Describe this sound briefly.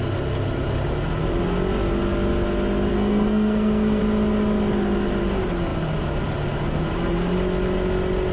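A vehicle engine running under changing throttle.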